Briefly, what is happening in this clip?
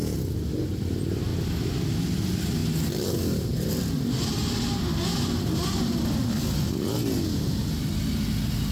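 A mass procession of motorcycles riding past at low speed, many engines running together in a continuous drone. Individual bikes rev up in turn several times as they pass.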